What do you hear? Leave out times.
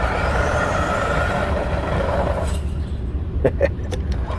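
Croboll RC monster truck's electric motor and gears whining as it drives on asphalt, swelling and easing off with the throttle and dropping out briefly several times. A few sharp clicks or knocks come through.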